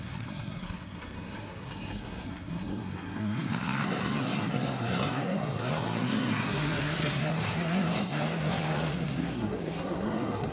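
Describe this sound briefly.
Motocross dirt bike engines revving hard, the pitch climbing and dropping again and again as the bikes accelerate and ease off.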